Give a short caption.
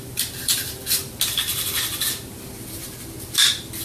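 A cleaning brush scrubbing lightly over and inside the polymer frame of a Smith & Wesson Shield 9mm pistol, in faint, irregular scratchy strokes.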